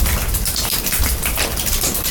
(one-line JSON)
{"title": "Rumelange, Luxembourg - Hutberg mine", "date": "2015-05-23 08:30:00", "description": "Very quiet ambience in an abandoned mine called Hutberg.", "latitude": "49.47", "longitude": "6.02", "altitude": "393", "timezone": "Europe/Luxembourg"}